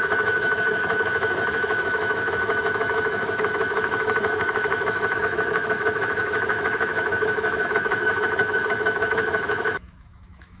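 Motor-driven DIY shaking sluice table running, a steady whine with a fast rattle, that cuts off suddenly near the end.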